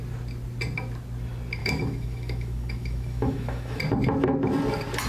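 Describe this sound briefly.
Small metal clicks and clinks as wires and ring terminals are handled and pushed under a screw inside a cast metal conduit housing, scattered irregular ticks over a steady low hum.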